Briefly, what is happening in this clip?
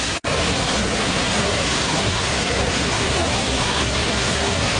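Mountain waterfalls and a torrent in a rocky gorge: a steady rush of falling water.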